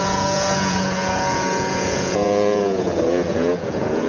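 Snowmobile engine running at steady revs. After a sudden cut about two seconds in, another snowmobile engine's pitch drops and then wavers up and down as the throttle is blipped.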